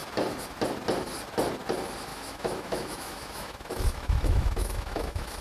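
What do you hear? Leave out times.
Chalk writing on a blackboard: a run of short, irregular scratching and tapping strokes as a word is written out.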